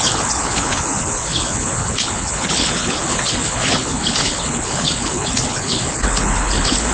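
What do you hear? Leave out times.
Insects chirring steadily in summer woodland, with a few light clicks and knocks.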